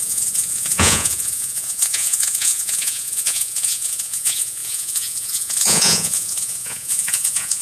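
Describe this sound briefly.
Shredded hash browns and bacon sizzling in frying pans.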